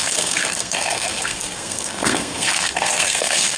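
Hands turning and tossing cut bottle gourd cubes in a large metal bowl: an irregular run of clattering and rustling as the pieces knock against each other and the bowl.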